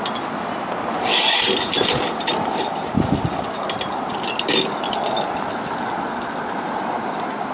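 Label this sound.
outdoor ambience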